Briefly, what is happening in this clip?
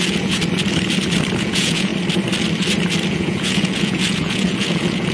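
Steady rush of wind over the microphone and road-bike tyre noise on asphalt at about 35 km/h, with frequent small knocks and rattles from bumps in the path.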